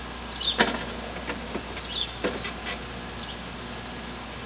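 Small birds chirping in short high calls every second or so, with a few sharp knocks and clanks from a walk-behind lawnmower being wheeled across the lawn, the loudest about a second in.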